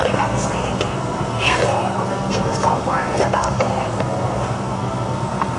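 Two women's conversation, low and indistinct, over a steady low hum.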